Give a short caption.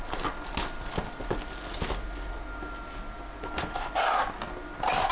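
Hands handling and opening a cardboard 2017 Panini Phoenix football card hobby box: scattered taps and clicks with a few short rustling, scraping sounds of cardboard being pulled open.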